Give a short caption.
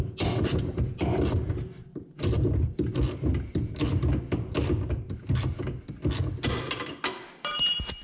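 Hand tools working on an EZ-GO golf cart's front steering as a replacement tie rod is fitted.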